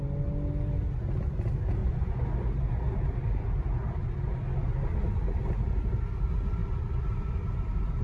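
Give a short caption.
Toyota Supra's engine pulling hard at highway speed, heard inside the cabin over heavy road rumble.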